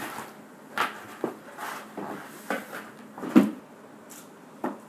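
A quick, irregular run of knocks, thumps and rustles from a cloth-covered table and paper plates being handled roughly, about eight in all, the loudest thump about three and a half seconds in.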